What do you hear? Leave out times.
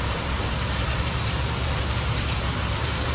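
Combine harvester running steadily: a deep engine drone with a dense, even hiss over it.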